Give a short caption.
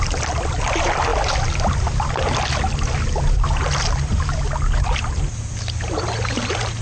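Water splashing and gurgling as a Wilderness Systems kayak is paddled: irregular paddle strokes and water running along the hull, over a low steady rumble.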